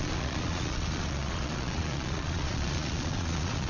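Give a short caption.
Steady background noise of a downtown street: an even hiss with a low rumble, with no single event standing out.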